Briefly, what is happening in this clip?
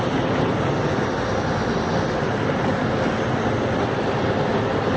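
A city bus's engine running close by, amid steady street traffic noise on a busy road.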